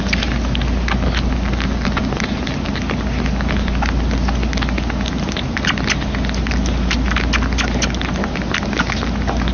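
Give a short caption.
Kittens suckling milk from pet nursing bottles: many small, irregular wet clicks and smacks of sucking and chewing on the rubber nipples, over a low steady hum.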